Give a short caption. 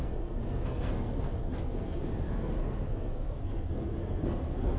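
Old museum tram running on street track, heard from the driver's cab: a steady low rumble of motors and wheels, with scattered short clicks and knocks through it.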